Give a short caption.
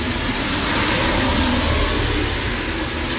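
Cars pass on a road, their tyre and engine noise swelling and fading.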